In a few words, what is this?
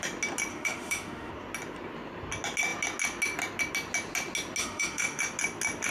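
spoon and bowl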